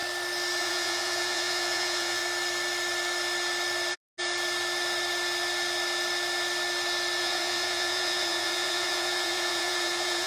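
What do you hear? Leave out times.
Embossing heat tool running loud and steady, a fan whine over a hiss, melting black embossing powder on a stamped card.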